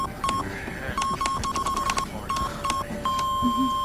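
Censor bleep tone from an editing console: about a dozen short single-pitch beeps, each starting with a click, coming unevenly and crowding together in the middle. Then one long held bleep starts about three seconds in.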